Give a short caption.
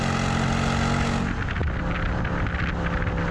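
Land Rover Defender 110's supercharged 5.0-litre V8 through its quad-tip exhaust.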